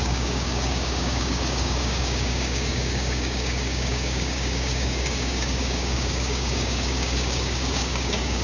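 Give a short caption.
Shaktiman multicrop thresher running at a steady speed while threshing castor: a constant low drone under an even rushing, rattling noise of seed and husk going through the machine.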